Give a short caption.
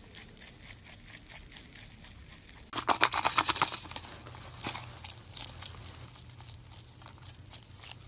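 Close-up chewing and crunching of small pets eating: a conure biting into apple, a rabbit munching kale, and a bearded dragon crunching insects.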